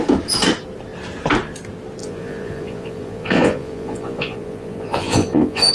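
A scattering of sharp clicks and clinks of hard objects being handled, a few close together at the start and the loudest pair near the end ringing briefly like metal or glass, over a faint steady hum.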